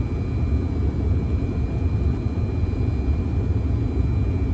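Steady cockpit noise of a Fokker 100 airliner on final approach: a low rumble and rush of engines and airflow, with a thin steady high whine above it.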